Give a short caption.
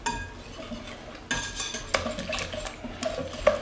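Wire whisk beating an egg and herb mixture in a glass bowl, the wires scraping and clinking irregularly against the glass.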